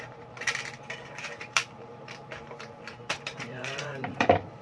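Scissors snipping through a thin aluminium drink can: a run of sharp metallic snips and crinkles, loudest about four seconds in.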